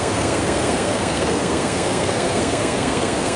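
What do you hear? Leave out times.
Ocean surf breaking and washing on the shore: a steady rush of water noise that swells and eases slowly.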